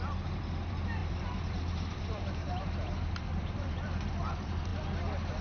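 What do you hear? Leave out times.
Steady low drone of a heavy vehicle engine running at idle, with men's voices talking in the background and a few faint sharp cracks.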